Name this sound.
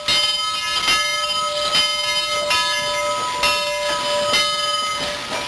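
steam locomotive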